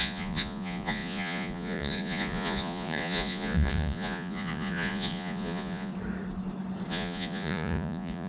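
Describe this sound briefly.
A small hand carving tool slicing and paring wood in short strokes: irregular crisp cutting clicks and scrapes with a few sharper snaps as chips break free. A faint steady hum sits underneath.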